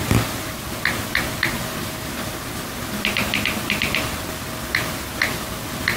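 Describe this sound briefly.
Samsung Galaxy Note 3's on-screen keyboard making its key-tap click sounds as keys are typed. The clicks come singly or in small groups.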